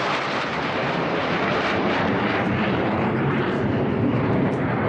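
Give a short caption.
Loud, steady jet noise from a Su-22M4 fighter-bomber's AL-21F-3 afterburning turbojet flying past overhead.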